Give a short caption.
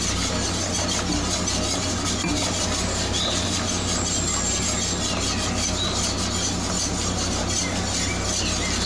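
Wire whisk stirring steadily in a stainless steel saucepan, its wires scraping and ticking against the pan as milk is whisked into a flour and sugar mixture to cook a pudding base.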